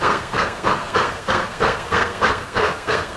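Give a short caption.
Steam locomotive working a freight train.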